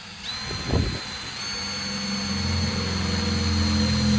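Cordless drill running steadily as it bores a hole through the van's sheet-metal roof, with a high whine from the motor. It grows gradually louder as it bears down, with a single knock about a second in.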